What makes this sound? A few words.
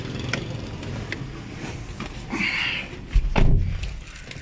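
car door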